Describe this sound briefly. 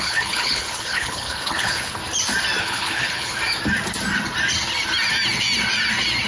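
Birds calling and squawking over and over.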